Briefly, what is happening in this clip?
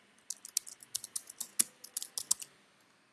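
Typing on a computer keyboard.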